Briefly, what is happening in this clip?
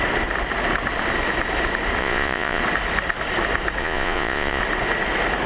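A motor vehicle's engine running steadily at a slow, constant speed.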